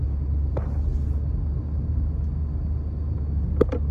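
Steady low rumble of a car's engine and tyres heard inside the cabin as it drives slowly, with a faint tick about a second in and a sharp click near the end.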